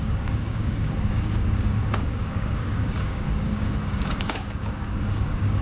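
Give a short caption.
Scissors snipping and a stiff plastic blister pack crackling as it is cut open, in scattered short clicks and crinkles, over a steady low rumble.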